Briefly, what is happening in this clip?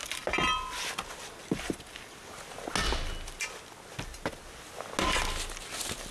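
Footsteps and a branch rustling through dry leaf litter.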